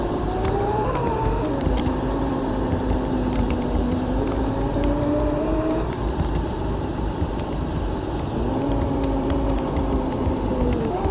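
Mercedes-Benz OC500LE city bus heard from on board: a steady low rumble with a pitched drivetrain whine that rises and falls with the bus's speed, breaking in pitch about a second in and sliding down near the end as it slows. Frequent light clicks and rattles sound from the cabin throughout.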